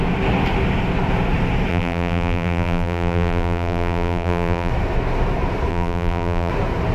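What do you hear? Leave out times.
MTR Tung Chung line train running at speed, heard from inside the passenger car.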